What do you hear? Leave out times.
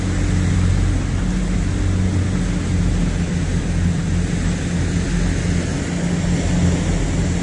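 RIB boat's engine running steadily at low speed, a constant low hum with an overtone, over a hiss of water and wind.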